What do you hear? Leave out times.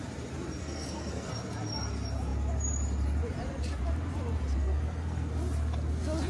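City street traffic with a heavy vehicle's engine running close by.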